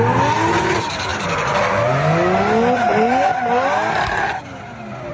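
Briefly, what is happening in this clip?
Nissan 350Z drift car sliding through a corner, its engine revving up and down again and again with tyres squealing.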